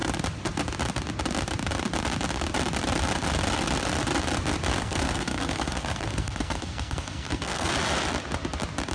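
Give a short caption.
Aerial fireworks finale barrage: shells bursting in rapid, overlapping succession with crackling stars and deep rumbling booms, with no pause between them.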